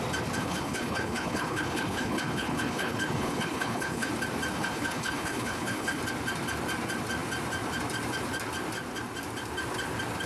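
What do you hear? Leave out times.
Massey 9000 tractor-mounted mini combine harvester running under load: a diesel engine and harvesting machinery working steadily, with a fast, even, high-pitched clatter throughout.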